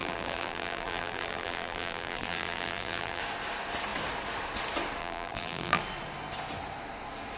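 Pneumatic clamps and cylinders of a single-head uPVC window welding machine working: a long hiss of air about two seconds in, then a series of short, sharp air blasts with clacks, roughly one a second, over a steady machine hum.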